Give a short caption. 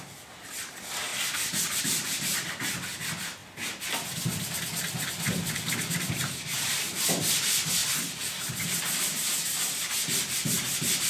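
Hand sanding a truck bed floor with sandpaper: fast back-and-forth scratchy rubbing strokes, broken by a few short pauses.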